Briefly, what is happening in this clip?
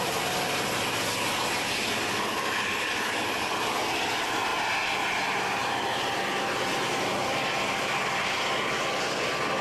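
Two EMD turbocharged 16-cylinder diesel locomotives, an SD40-2 and an SD40T-2 tunnel motor, working hard as they pull a freight train away, with a steady engine and turbocharger drone. Freight cars roll past on the track in front.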